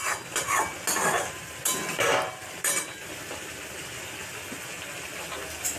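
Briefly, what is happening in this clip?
Metal spatula scraping and knocking against a kadai as fish pieces are stirred in hot oil.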